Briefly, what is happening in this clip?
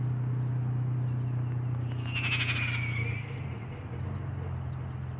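Small birds chirping in three short bursts of rapid high notes.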